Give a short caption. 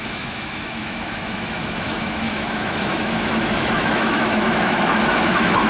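Three-car Czech electric multiple unit (the 'žabotlam') running through the station, its wheels clattering over the rail joints.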